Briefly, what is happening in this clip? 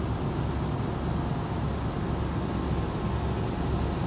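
Diesel engine of a passing river boat running steadily: a low, even drone with a fast throb underneath and a faint hum over it.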